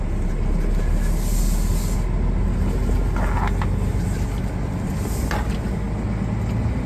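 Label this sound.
truck engine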